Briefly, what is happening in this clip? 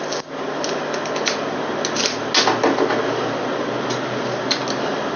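Scattered light metallic clinks and clicks of small metal parts and tools being handled, some in quick runs, over a faint steady hum.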